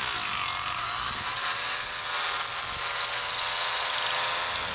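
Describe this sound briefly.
Milwaukee SDS-Plus rotary hammer drilling into brick with a steady whine, in two long runs with a short break between.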